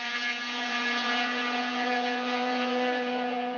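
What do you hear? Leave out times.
Honda Civic hatchback hill-climb car running flat out at high revs past the listener.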